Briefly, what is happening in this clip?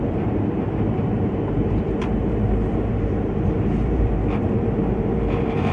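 Steady running noise in the cab of a DB class 111 electric locomotive under way: a dense rumble of wheels on the rails with a steady hum, and a few brief faint ticks.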